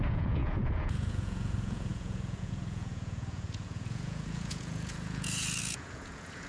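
Riding noise on a GoPro action camera during a mountain-bike ride: loud low wind and road rumble for about a second, then a sudden change to a quieter steady low rumble. The rumble stops about five and a half seconds in, with a brief hiss just before.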